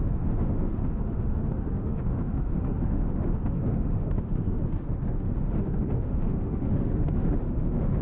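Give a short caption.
Wind buffeting the microphone of a camera riding along a road, a loud, steady low rumble with no distinct engine note.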